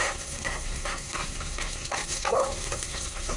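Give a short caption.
Minced garlic frying in hot oil in a nonstick pan.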